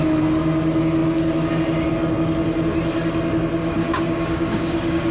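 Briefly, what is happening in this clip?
Speedboat engine running steadily at speed, its pitch held even.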